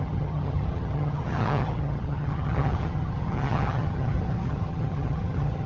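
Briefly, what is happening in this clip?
Truck on the move: steady engine, tyre and wind noise with a faint steady whine that comes and goes.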